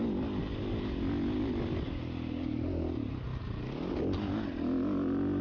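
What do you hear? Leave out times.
Motocross bike engine heard from on board, revving hard and falling off again and again as the rider accelerates, shifts and rolls off the throttle, with several brief drops. Rattles from the bike over the rough track run underneath.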